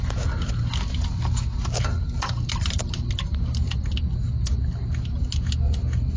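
Light clicks and taps of a plastic wiring plug on a GM neutral safety switch being worked by hand, the plug still held fast by its unheated adhesive, with one sharper click about two seconds in. Under it runs a low steady rumble of wind on the microphone.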